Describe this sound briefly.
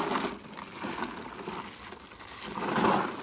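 Ice cubes crunching and clattering as a hand digs through the ice in a plastic cooler, with a plastic bag rustling.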